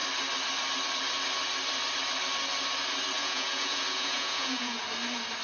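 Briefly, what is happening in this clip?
Electric kitchen blender running steadily at high speed.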